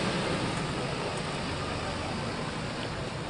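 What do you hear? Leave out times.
Mercedes-Benz Citaro single-decker bus driving past and away.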